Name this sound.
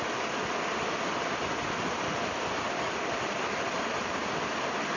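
rushing noise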